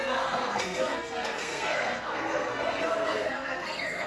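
Crowd chatter: many people talking at once in a room, the voices overlapping into a steady murmur with no single voice standing out.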